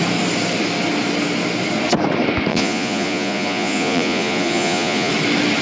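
Automatic car wash running over the car, heard from inside the cabin: a steady wash of brushes, water spray and machinery with a faint hum. About two seconds in come two sharp knocks about half a second apart, the first one loud.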